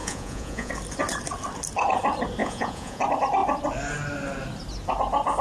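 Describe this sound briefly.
Domestic chickens calling.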